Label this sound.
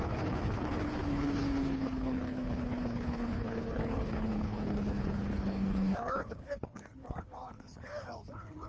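race car engine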